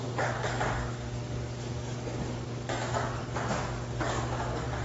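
Table tennis rally: a celluloid ball clicking quickly back and forth off paddles and the table, a few hits in the first second, a pause, then another run of hits in the second half. A steady low hum runs underneath.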